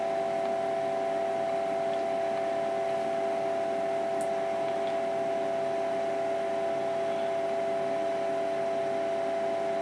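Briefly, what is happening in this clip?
Steady hum of a computer's cooling fan.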